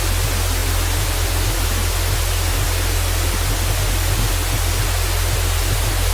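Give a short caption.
Loud, steady static hiss with a low electrical hum underneath, unchanging throughout: noise on the livecam's audio feed.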